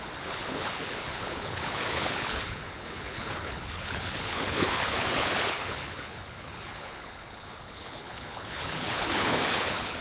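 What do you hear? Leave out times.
Small ocean waves breaking and washing up on a sandy beach.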